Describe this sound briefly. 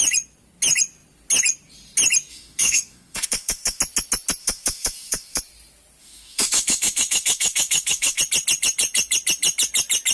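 Lovebird ngekek.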